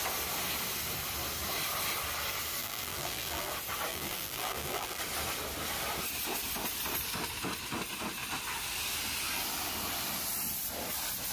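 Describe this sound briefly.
Pressure washer lance blasting a high-pressure water jet onto a truck's chassis and wheel: a steady, loud hiss of spray striking metal and rubber.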